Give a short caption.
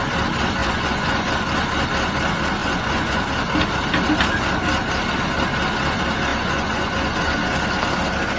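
Backhoe loader's diesel engine running steadily while the rear backhoe arm is worked.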